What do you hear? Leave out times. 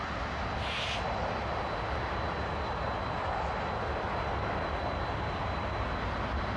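Norfolk Southern diesel locomotives hauling a double-stack container train past, their engines running under a continuous low rumble of wheels on rail.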